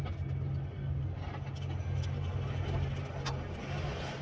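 Diesel engine running steadily, a low even drone.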